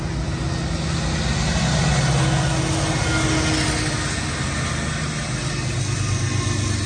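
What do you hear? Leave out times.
Diesel freight train passing, led by an EMD SD70M-2 and two GE GEVO locomotives.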